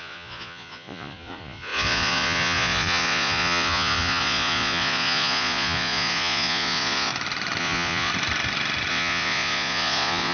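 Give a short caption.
Hand-held demolition hammer chiselling concrete out of a column around its steel reinforcement bars.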